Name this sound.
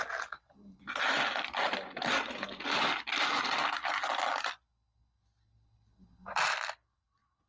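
screws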